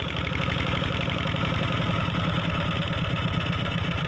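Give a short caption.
Petter 23 hp diesel engine running steadily while belt-driving a water pump, the sound broken by several abrupt cuts.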